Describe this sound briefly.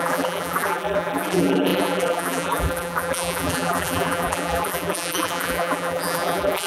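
Table tennis rallies: the ball clicking off bats and table in quick, irregular strikes, with a few louder hits, from several games going on at once.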